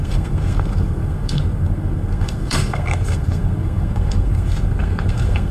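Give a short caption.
Sharp plastic clicks and clacks of a clear iPad case being handled and the 12.9-inch iPad Pro pressed into its frame until it snaps in: a quick cluster of three or four clicks.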